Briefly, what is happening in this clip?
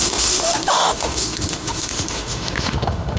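Meerkats' claws scratching and clicking on a basket of woven straps as they dig and shuffle about, a busy run of small taps and scrapes.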